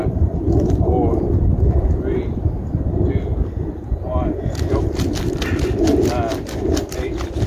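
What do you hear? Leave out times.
Wind rumbling on the microphone.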